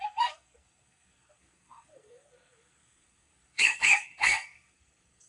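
A dog barking: two short barks just after the start, then a quick run of three louder barks about three and a half seconds in.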